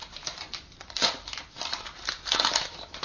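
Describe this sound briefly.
Wax paper wrapper of a 1981-82 Topps basketball card pack crinkling and tearing as it is unfolded and peeled open by hand, in a run of irregular crackles.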